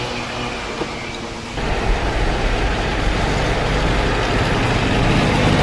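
A steady low hum, then, about a second in, World War II jeeps driving close by, their engines running with a rumbling exhaust that grows louder toward the end.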